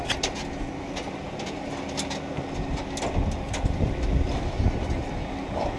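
Steady low machine hum of an airport apron beside a parked jet airliner, with footsteps clattering down metal boarding stairs. Heavy low rumbling on the microphone peaks about halfway through.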